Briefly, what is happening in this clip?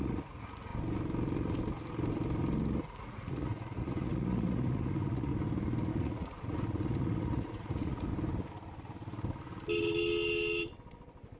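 Royal Enfield Classic 350 single-cylinder engine running under way, its revs rising and falling with the throttle.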